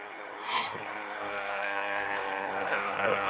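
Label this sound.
RC airplane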